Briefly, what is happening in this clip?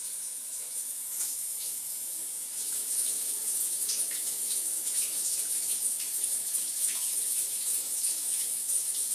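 Water running and splashing steadily, with a bright hiss and many small drips and splashes.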